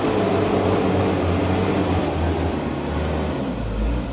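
Diesel engine of a Mitsubishi Fuso light dump truck running steadily while the truck is stuck in deep mud, the level easing down a little near the end.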